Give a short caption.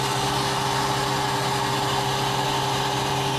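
Longer Ray 5 diode laser engraver running a cutting pass.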